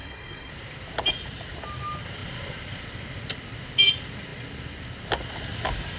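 Street traffic noise: a steady low rumble of road vehicles, with a short high-pitched toot about two-thirds of the way in and a few faint knocks.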